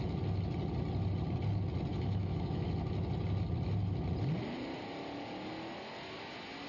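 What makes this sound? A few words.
race car engine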